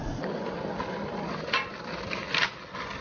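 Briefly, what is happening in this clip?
Skateboard wheels rolling on pavement.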